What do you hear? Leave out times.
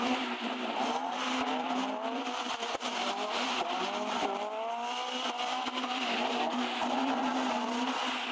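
Toyota AE86 twin-cam four-cylinder engines revving hard up and down, over and over, while drifting, with tyre squeal and a steady low hum underneath.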